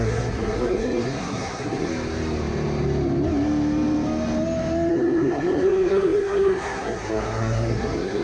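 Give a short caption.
Late Model stock car's V8 engine heard from inside the cockpit at racing speed.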